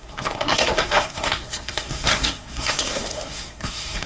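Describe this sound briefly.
A folded paper instruction manual being unfolded, smoothed flat on a desk and refolded: irregular rustling and crackling of the paper.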